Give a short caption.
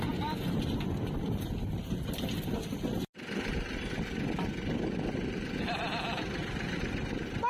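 Tractor engine running steadily with the rattle of its manure-loaded trolley, wind on the microphone.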